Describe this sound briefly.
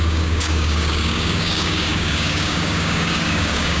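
Steady low drone of a motor engine running, swelling and easing a little in loudness, over a constant hiss.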